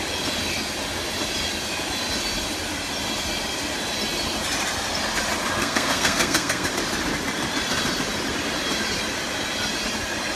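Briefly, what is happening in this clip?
Freight train of empty tank cars rolling past at close range: a steady rumble of steel wheels on the rails with clickety-clack and a thin high wheel squeal.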